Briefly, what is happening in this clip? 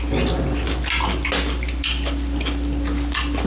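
Close-miked eating sounds.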